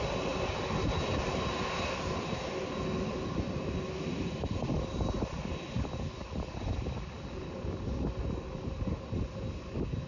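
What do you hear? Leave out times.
A UPS Boeing 747 freighter's four jet engines running at low taxi power as the jet rolls past: a steady jet whine with a few thin high tones over a heavy rumble.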